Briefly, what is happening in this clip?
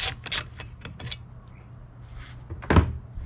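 A hand socket ratchet clicking rapidly as the bolts holding the cooling-fan control module to the fan shroud are loosened.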